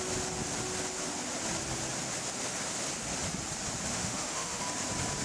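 Cascading waterfall rushing steadily down a sloping rock face, a loud, even hiss of white water; the falls are carrying a lot of water.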